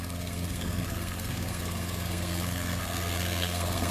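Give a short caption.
Robinson R22 helicopter's piston engine and rotor running, a steady low drone.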